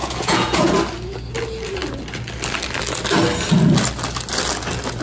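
Snack packaging crinkling and crunchy caramel cone snacks being chewed, with a couple of low closed-mouth 'mm' hums while tasting.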